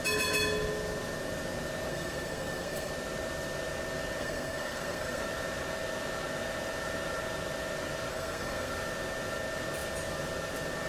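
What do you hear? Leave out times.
Interior running noise of an HTM GTL8 articulated tram: a steady rumble from the wheels and running gear with a constant hum.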